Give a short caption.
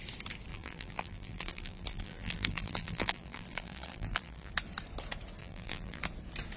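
Dry sugarcane trash burning in the field.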